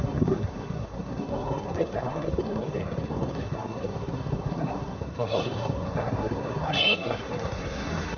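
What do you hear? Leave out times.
Motorcycle engine running steadily as it rides along a road.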